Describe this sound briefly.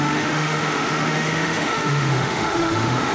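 A car engine idling.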